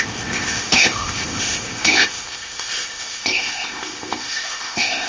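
Perforated metal spatula stirring and tossing cooked rice in a metal kadai: faint scrapes about once a second, five in all, mixing fried rice.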